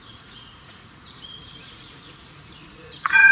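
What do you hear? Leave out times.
Birds chirping briefly.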